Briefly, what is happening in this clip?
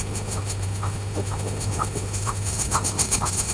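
Carbon pencil scratching faintly on hot-pressed paper in short, quick strokes.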